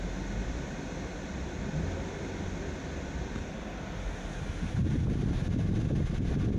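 Steady low rumble and hiss inside a parked car's cabin, growing louder about five seconds in, with a single sharp click near the end.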